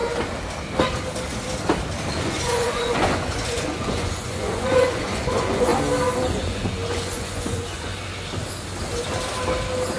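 Narrow-gauge (1067 mm) passenger carriages rolling along the track, heard from the brake van: a steady rumble with a few sharp clicks of the wheels over rail joints. A squeal of the wheels on the curving track keeps starting and stopping.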